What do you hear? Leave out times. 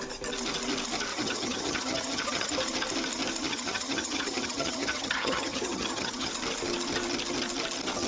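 Wire whisk beating fast against the sides of a stainless steel bowl, a continuous metallic clatter as an egg-yolk and milk mixture is whipped.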